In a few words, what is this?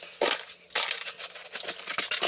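jackhammer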